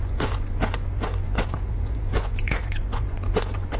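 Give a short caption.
Crunching and chewing of matcha-powdered ice, close to a lapel microphone: a dense run of sharp, irregular crunches, over a steady low hum.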